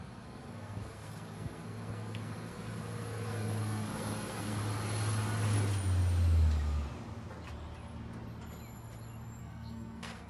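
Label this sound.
vehicle engine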